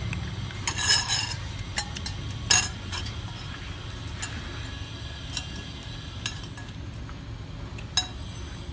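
Metal spoons clinking and scraping against ceramic plates while eating: a quick flurry of clinks about half a second in, then single clinks every second or so.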